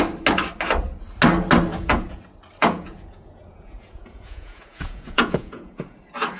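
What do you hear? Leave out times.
Bursts of rapid, sharp knocks and bangs as tools pry and strike at a chimney cap fused onto its pipe, some blows ringing briefly.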